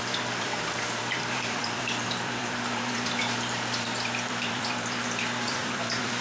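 Water dripping and trickling in a large saltwater aquarium, short scattered drops over a steady low hum.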